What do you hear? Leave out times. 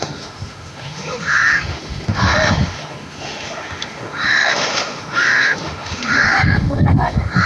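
A crow cawing repeatedly, about seven short caws spread through, over faint people's voices.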